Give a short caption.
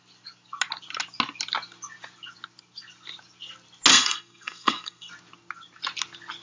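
Irregular clicks, snaps and crinkles of packaging being handled as a plastic model horse is worked free of the metal clips holding it in its box.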